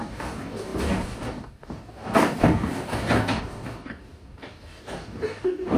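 Rustling and flapping of a large sheet and of bags being handled, with several knocks and bumps, loudest in the middle.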